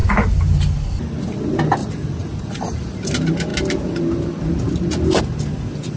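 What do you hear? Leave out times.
Water spraying steadily onto a soaked rug over a low motor hum.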